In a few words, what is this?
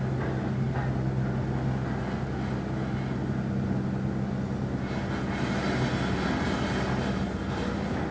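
reversing alarm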